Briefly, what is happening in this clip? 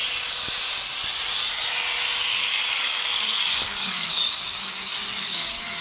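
A 4-inch electric angle grinder fitted with a chainsaw bar and chain, running at full speed and cutting through a tree trunk. Its high motor whine wavers up and down as the chain bites into the wood and eases off.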